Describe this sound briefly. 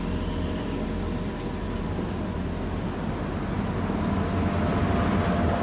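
Open-air trolley bus running, heard from inside on the passenger benches.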